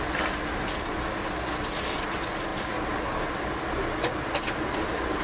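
Steady running noise of a passenger train in motion, heard from inside the coach, with a faint steady hum and a few sharp clicks.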